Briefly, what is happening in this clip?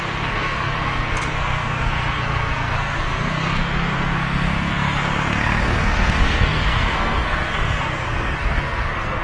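Jet engines of a taxiing Boeing 747 running at low power: a steady rushing noise with a steady high whine and a low hum underneath.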